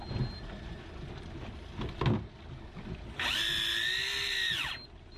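A small electric motor whines for about a second and a half, its pitch rising as it spins up and dropping as it stops. A sharp knock comes a little over two seconds in.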